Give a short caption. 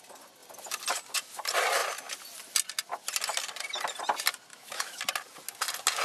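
Hands handling a power cord and USB cable on a plastic inkjet printer: scattered clicks, light knocks and rustles as the plugs and cords are moved and the printer is shifted on the table.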